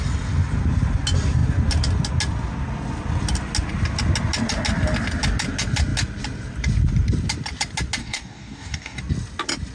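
A motor vehicle engine running close by, a low rumble that swells about six and a half seconds in and then fades. Over it come quick, sharp metal clinks from a spoon stirring in a small stainless steel cup and from the steel cups touching.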